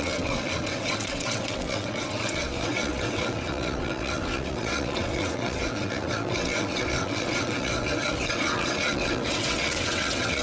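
Metal spoon stirring and scraping around a metal pot of brown sugar melting in hot oil, with the sugar frothing as it begins to brown for the stew.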